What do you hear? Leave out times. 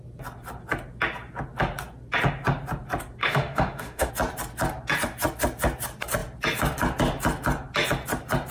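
Chef's knife chopping garlic and onion on a wooden cutting board. A few scattered knocks and separate cuts come first.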